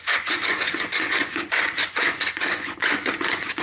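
Hand-twisted pepper mill grinding peppercorns: a quick, even run of gritty clicks, about five a second, that stops near the end.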